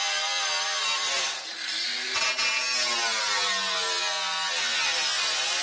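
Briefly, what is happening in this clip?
Angle grinder with a cut-off disc cutting slots in a car's sheet-metal body panel. The motor's whine sags in pitch as the disc bites into the metal and climbs back between cuts, several times over.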